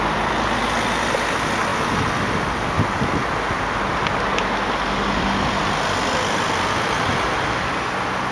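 Scania T V8 truck with open exhaust running as it drives away, heard as a low engine note under a steady hiss of road and wind noise.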